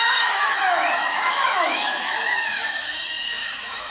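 Spectators, many of them children, cheering and shouting with high voices as a horse and rider run the barrels; loudest at the start, dying down toward the end.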